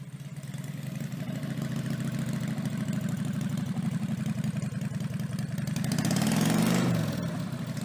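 Home-built 60-degree V-twin minibike engine running on a test stand through short, open stainless exhaust pipes, with a rapid, even beat. It is revved up and back down once, about six and a half seconds in.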